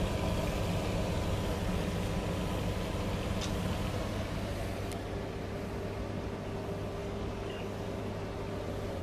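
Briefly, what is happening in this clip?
LG TD-C70040E condenser tumble dryer running steadily on its replacement drive motor, with the back cover off: a low motor hum and drum-drive noise with no squeal.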